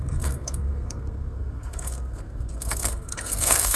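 Tangled metal necklace chains jingling and clicking as they are worked apart by hand, with a louder rustle near the end.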